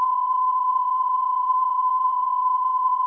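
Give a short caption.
Bars-and-tone 1 kHz line-up tone, the steady test tone recorded with colour bars at the head of a videotape for setting audio levels.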